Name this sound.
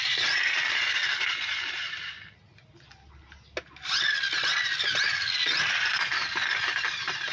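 toy car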